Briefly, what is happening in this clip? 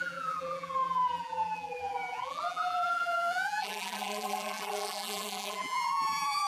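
Fire engine sirens wailing, several rising and falling tones overlapping.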